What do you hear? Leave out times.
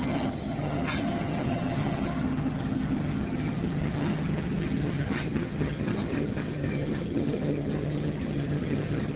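Freight train passing close by.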